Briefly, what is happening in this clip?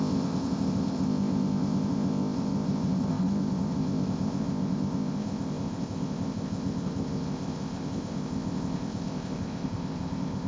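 LG split air conditioner's outdoor condensing unit running, a steady compressor hum with fan noise. The unit had been overcharged with freon and was not cooling, and some refrigerant has just been let out.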